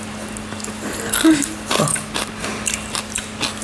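A person chewing food with an open mouth and smacking: a run of short, sharp clicks.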